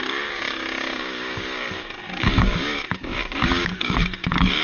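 Suzuki RM65 two-stroke pit bike engine being ridden, revving up and down. The engine runs fairly steady for the first two seconds, then gets louder from about two and a half seconds in, with quick rises and falls in pitch and sharp knocks.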